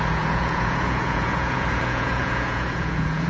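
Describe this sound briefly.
Enclosed car-carrier trailer's hydraulic rear liftgate door in operation: a steady mechanical hum and whine over a low rumble.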